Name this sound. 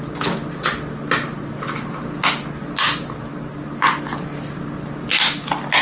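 screwdriver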